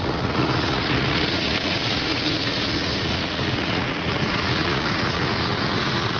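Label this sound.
pulling tractor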